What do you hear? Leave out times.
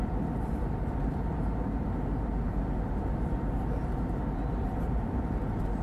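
Steady in-flight cabin noise of an Airbus A320neo, heard from a window seat beside the engine: an even rush of engine and airflow noise with a steady tone running through it.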